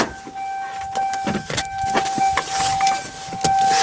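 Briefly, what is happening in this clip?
Steady high warning tone from a 1995 Toyota RAV4's door-open key-reminder buzzer, over clicks and knocks of the door and of someone climbing into the seat. The tone cuts off with a sharp knock.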